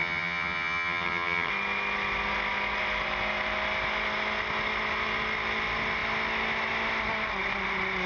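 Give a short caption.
Onboard sound of a Van Diemen Formula Renault race car's engine at speed.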